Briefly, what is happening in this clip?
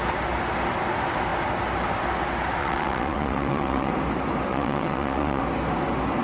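Steady cabin noise of a Boeing 757 airliner in cruise: a constant rush of airflow over a low engine hum, its tone shifting slightly a few times.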